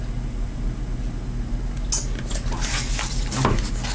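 Picture book being handled and its page turned: a few short rustles and taps, starting about halfway through, over a steady low hum.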